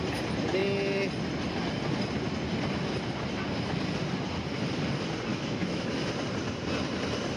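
Steady road and wind noise from a car driving at speed.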